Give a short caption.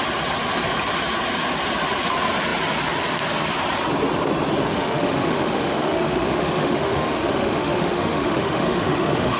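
Steady rush of a small waterfall pouring into a river pool, an even constant hiss.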